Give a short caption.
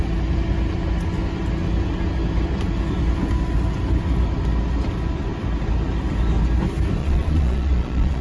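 A heavy truck's engine, heard from inside the cab, running steadily at low speed as the truck rolls slowly.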